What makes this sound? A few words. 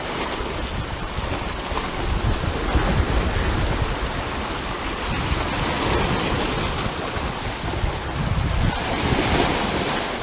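surf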